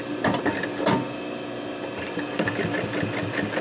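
JUKI industrial sewing machine stitching a seam in short runs, its mechanism ticking, with a few sharp clicks in the first half, the loudest about a second in.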